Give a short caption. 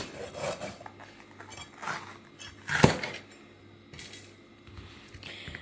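Chef's knife cutting bell peppers on a wooden cutting board: scattered knocks of the blade on the board.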